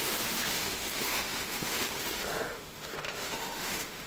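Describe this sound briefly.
Blackberry bramble leaves rustling and crackling with small clicks as a hand reaches in among the canes to pick berries.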